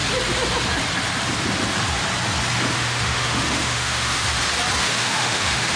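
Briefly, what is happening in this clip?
Electric model trains running on a layout: a steady rolling and whirring noise of wheels on metal track.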